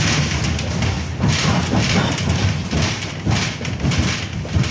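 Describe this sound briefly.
KTM tram in motion, heard from inside the car: a continuous rolling rumble from wheels on the rails with frequent rattles and clatter from the running gear and car body.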